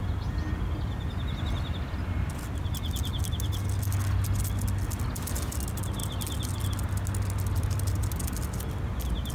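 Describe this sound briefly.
Outdoor park ambience: a steady low rumble.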